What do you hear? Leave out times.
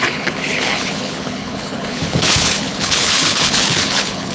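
Nylon fabric of a pop-up cat tunnel rustling and crinkling as a kitten paws and climbs on it, in scattered bursts.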